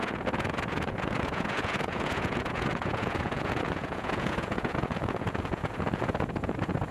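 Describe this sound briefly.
Steady rushing noise of a Boeing Jetfoil 929-100 gas-turbine waterjet hydrofoil running foilborne at high speed, mixed with water spray and wind buffeting the microphone.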